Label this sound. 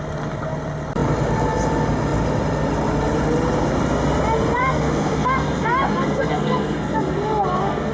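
tractor engine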